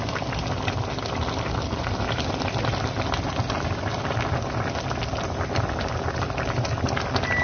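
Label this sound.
boiling stew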